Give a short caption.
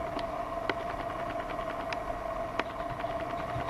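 Steady mechanical hum with a constant pitched drone, broken by irregular sharp clicks.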